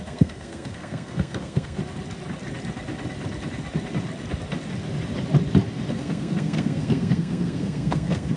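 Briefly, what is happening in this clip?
Miniature railway train running on 7¼-inch-gauge track.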